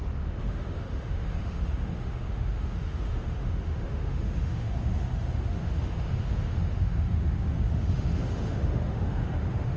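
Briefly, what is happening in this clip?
Steady low rumble of airliner engine noise.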